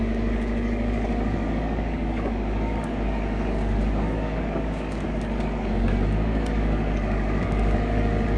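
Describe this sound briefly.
Backhoe's diesel engine running under load, its pitch dipping and rising as the hydraulics work.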